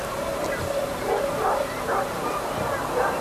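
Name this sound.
animal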